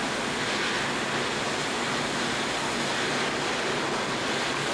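Fire hose spraying water onto a burning car: a steady rushing hiss of water on hot metal.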